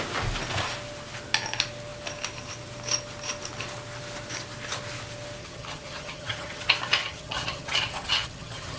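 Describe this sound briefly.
Black iron pipe fittings handled and screwed together by hand in leather work gloves: scattered metal clinks, knocks and scraping of threads.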